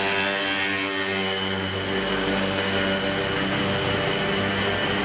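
A motor vehicle's engine running steadily, a loud, even hum at a constant pitch.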